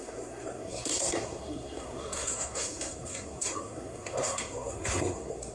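Kitchen clatter: a handful of short knocks and clinks of dishes and utensils. The loudest are a pair about a second in and one about five seconds in.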